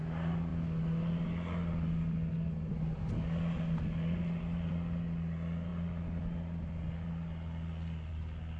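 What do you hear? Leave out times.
Four-wheel-drive engines on a dirt track. First there is a steady low engine drone.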